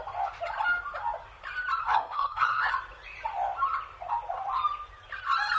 Australian Magpie Calling, Littlehampton, South Australia - Australian Magpie Calling
Male Australian Magpie (gymnorhina tibicen)
Recorded on 6th Sep 2008
Recorded using Schoeps CCM4Lg & CCM8Lg in M/S configuration into a Sound Devices 702 CF recorder. Rycote/Schoeps blimp.